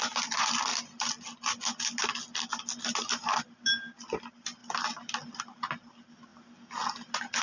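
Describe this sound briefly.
Crinkling of a foil-lined plastic snack bag of toasted bread crisps as it is handled and opened, in several bursts.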